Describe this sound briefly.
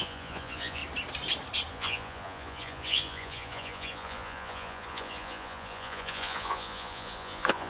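Goat kids' small hooves tapping and knocking on wooden bench planks and logs in irregular clicks, with birds chirping.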